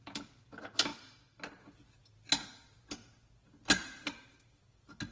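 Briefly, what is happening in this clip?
Steel parts of a Mossberg 535 pump shotgun being handled as the bolt is fitted back into the receiver: metal rubbing and sliding.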